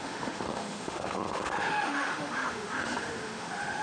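Birds calling outdoors: a run of short, arching calls repeated throughout, with a few sharp clicks a little over a second in.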